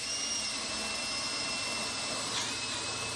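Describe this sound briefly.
Power drill running in one long steady stretch with a high whine, boring a pilot hole for the rail's bolts.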